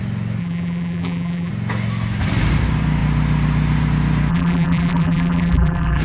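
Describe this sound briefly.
AGT Industrial QH13R mini excavator's engine running while its hydraulic boom, arm and bucket are worked.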